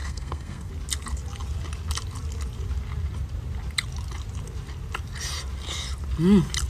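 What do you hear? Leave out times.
Close-up chewing and crunching of a mouthful of rice with raw leunca berries and basil leaves, with small wet mouth clicks and smacks throughout.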